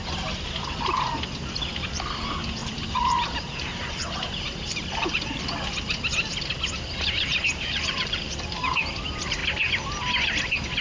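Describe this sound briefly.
Birds chirping and calling, many short high calls overlapping all the way through, with shorter, lower calls scattered among them.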